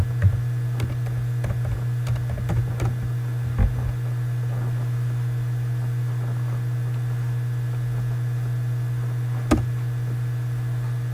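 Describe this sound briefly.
Computer keyboard being typed on in short bursts of clicks.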